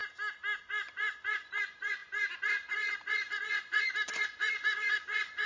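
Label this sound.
sea-eagle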